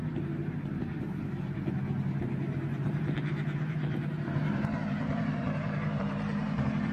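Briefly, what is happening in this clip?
Diesel engines of small wooden towing boats running steadily under load as they tow a large fishing vessel out to sea.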